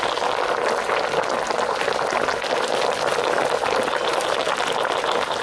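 A pot of dinengdeng vegetable soup is bubbling at a simmer, making a dense, steady crackle of small pops. A wooden spoon stirs through the broth and greens.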